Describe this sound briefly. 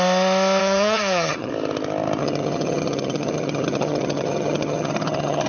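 Two-stroke chainsaw at full throttle cutting through a birch log, its pitch dipping as the chain bogs in the wood and climbing back.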